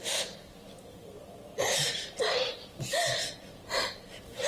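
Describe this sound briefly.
A woman sobbing.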